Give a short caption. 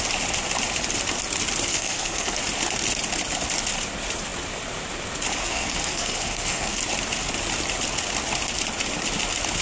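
Water from a small garden cascade splashing and rushing over boulders into a pond, a steady noise.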